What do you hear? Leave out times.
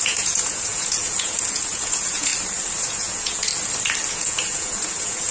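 Breaded beetroot cutlets shallow-frying in hot oil: a steady sizzle dotted with many small pops and crackles.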